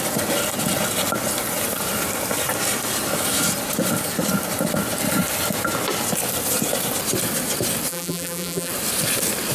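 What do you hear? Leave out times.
Metal ladle stirring a metal cooking pot on a wood fire, with repeated clinks and knocks against the pot.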